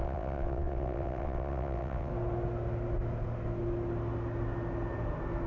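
Boeing 767 airliner's twin jet engines running as it rolls out along the runway after landing: a steady deep rumble with a steady humming engine tone over it.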